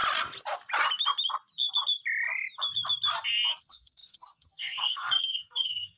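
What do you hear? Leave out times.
Jalak suren (pied starling) singing hard and continuously: a long, varied run of whistles, quick trills and chattering.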